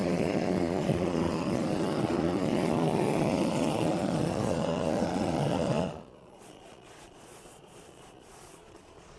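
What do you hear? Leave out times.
Propane roofing detail torch burning steadily with a loud roar of flame, played over smooth torch-down membrane to burn off its bottom film so it bonds.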